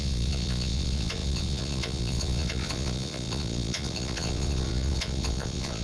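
A wrench working a bolt on the Toyota Kijang Innova's front lower control arm, making irregular metallic clicks and ticks over a steady low hum.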